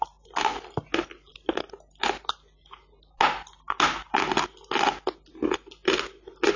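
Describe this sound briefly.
A piece of Badger (Barsuk) chalk being bitten and chewed close to the mouth: clusters of dry, crisp crunches, each run fading off, with short pauses between the runs.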